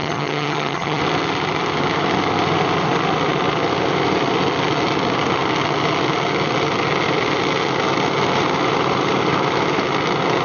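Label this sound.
dragster engine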